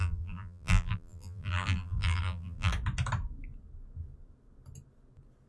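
Typing on a computer keyboard in quick bursts of keystrokes, stopping about three seconds in.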